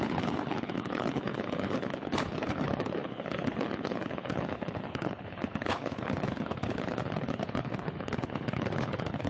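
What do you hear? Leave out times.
A large professional aerial fireworks display firing a dense barrage: many shells bursting at once in an unbroken run of bangs and crackling, with a few sharper cracks standing out.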